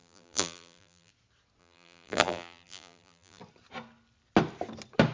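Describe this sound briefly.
Steel transmission parts, the planetary gear set among them, knocking and clinking as they are handled during a teardown: a string of separate sharp metal knocks, some ringing briefly.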